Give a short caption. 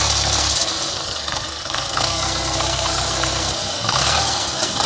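Farm tractor's diesel engine running throughout.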